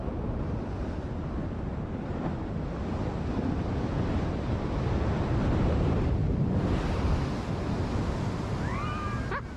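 Sea waves surging and breaking along the shore, with wind buffeting the microphone. Near the end come a few short, high cries that rise and fall in pitch.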